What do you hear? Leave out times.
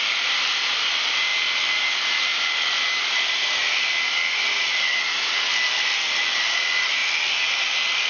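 Electric sheep shears running with a steady high whine as they cut through a ram's fleece.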